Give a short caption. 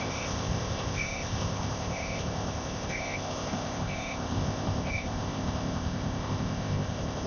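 Ajay rice combine harvester running steadily while cutting paddy: a dense, even mechanical noise over a low engine hum.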